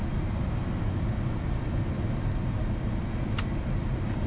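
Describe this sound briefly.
Steady cabin noise of an Airbus A350-900 on approach: a low, even rumble of engine and airflow heard from a window seat beside the Rolls-Royce Trent XWB engine, with a few faint clicks.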